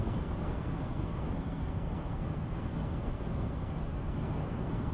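Steady wind rush and road noise riding a 2022 Honda CB500F at about 100 km/h on a naked bike with no wind deflection, the bike's parallel-twin engine running underneath.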